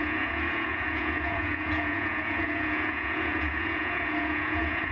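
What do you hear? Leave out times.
Heavy diesel engine of a tractor pulling a dirt scraper, running loud and steady at constant speed.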